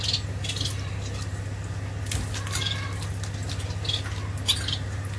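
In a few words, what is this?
finch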